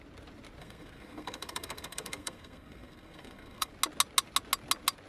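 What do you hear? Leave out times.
A car passes on a wet street outside the van.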